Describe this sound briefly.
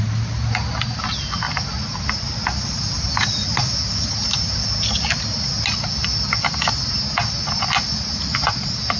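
Plastic fins of a 4M water rocket kit being handled and pushed onto a plastic bottle: scattered sharp clicks and taps of plastic on plastic. A steady high insect trill runs underneath.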